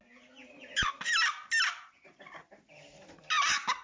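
Hens clucking: a low held note at the start, then a run of loud, pitch-bending clucks about a second in and another loud call near the end. A short knock sounds about a second in.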